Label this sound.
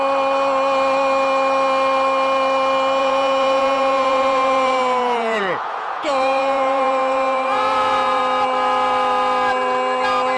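commentator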